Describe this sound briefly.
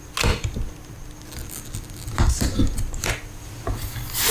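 A cardboard cake box being pulled open and folded down away from the cake: uneven bursts of card rustling, scraping and tearing.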